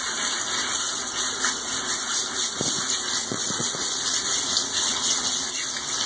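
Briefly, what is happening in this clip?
Water hissing steadily from a handheld shower sprayer, rinsing the soap off a wet cat in a bathtub. A few brief sharp sounds cut through it.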